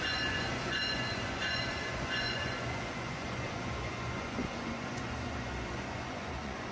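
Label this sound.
train bell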